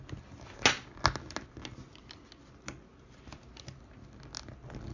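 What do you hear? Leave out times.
Oakley Monster Dog plastic sunglasses frame and replacement lens clicking and creaking under the fingers as the lens is pressed and worked into the frame, a scatter of small ticks and clicks.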